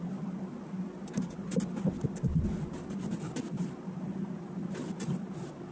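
A rag scrubbing a wooden beadboard ceiling in short wiping strokes, cleaning off black mold with Clorox and water, with a few knocks of the hand against the boards about one to two seconds in. A steady low hum runs underneath.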